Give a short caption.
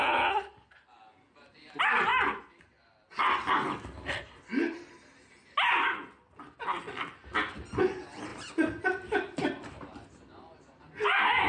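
Husky puppy barking and yipping in play, a rapid run of short, high calls, some of them wavering up and down in pitch.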